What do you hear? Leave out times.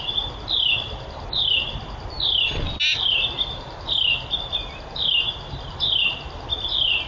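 Wild songbirds calling.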